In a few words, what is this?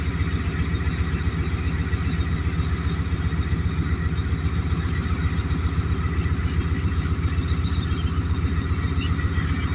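diesel locomotive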